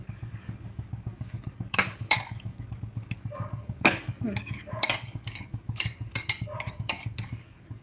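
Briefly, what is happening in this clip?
Spatula stirring milk and cooked rice for pal payasam in a non-stick pan, knocking and clinking against the pan many times at irregular intervals, over a steady low hum.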